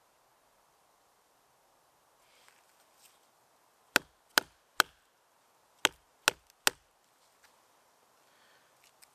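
A wooden baton knocking on the spine of a Morakniv Bushcraft Orange knife to drive the blade down through a dry stick and split it: six sharp knocks in two quick sets of three, starting about three and a half seconds in.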